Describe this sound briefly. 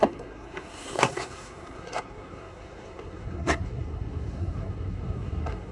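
Scattered knocks and clunks from a car's doors and interior fittings being handled.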